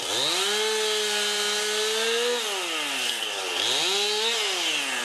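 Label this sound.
chainsaw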